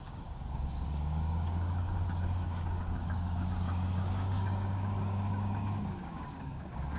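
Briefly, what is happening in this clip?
Bulldozer's diesel engine working under load.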